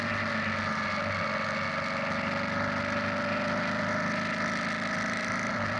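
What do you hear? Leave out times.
BMW R nineT's air/oil-cooled boxer-twin engine running at a steady cruise, its pitch drifting slightly up and down with small throttle changes, over wind and road noise.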